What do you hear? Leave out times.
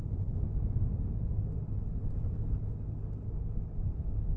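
2014 Honda Valkyrie's flat-six engine running steadily while riding at an easy cruise, a low rumble mixed with wind buffeting the microphone.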